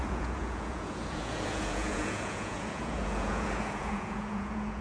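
Road traffic passing close by on a highway: a rushing tyre noise that swells and fades as cars go past, with a steady engine hum growing stronger in the second half as more vehicles approach.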